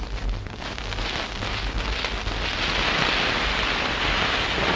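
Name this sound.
vinyl record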